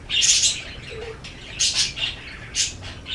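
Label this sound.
birds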